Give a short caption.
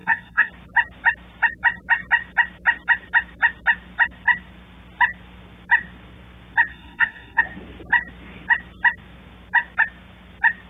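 Pileated woodpecker calling a long series of short, same-pitched call notes.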